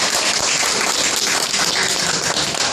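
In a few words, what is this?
applause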